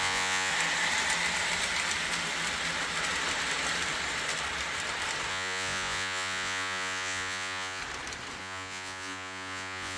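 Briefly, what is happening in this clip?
Postwar Lionel O gauge locomotives, driven by Pullmor motors, running on three-rail track.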